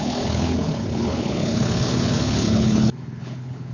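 An engine running with a strong hiss over it, cutting off suddenly about three seconds in.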